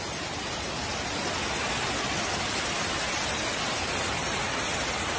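Floodwater rushing down the stairs of an underground station and across its floor, a steady rush of water. It cuts off suddenly just before the end.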